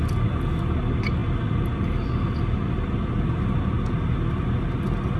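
Steady low rumble of emergency vehicles' engines idling in the street, heard through window glass.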